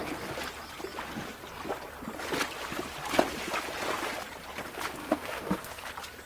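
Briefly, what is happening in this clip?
Baby elephant rolling and kicking in a shallow muddy pool: irregular sloshing and splashing of mud and water.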